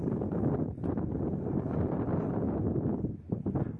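Wind buffeting the microphone, a loud rumbling noise that rises and falls in gusts and drops briefly about a second in and again near the end.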